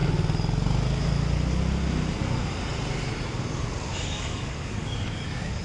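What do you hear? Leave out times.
Night street traffic of auto rickshaws and motor scooters.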